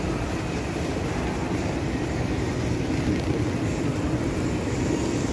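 Steady low rumble of a large shopping mall's indoor background noise.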